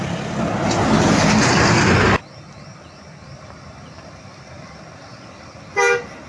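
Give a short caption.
Tour coaches driving past close by, their engine and tyre noise swelling and fading.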